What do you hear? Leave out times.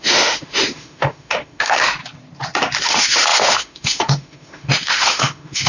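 Sealed hockey card packs and a cardboard hobby box being handled: irregular rustling and crinkling of pack wrappers as packs are pulled from the box and set down on a counter.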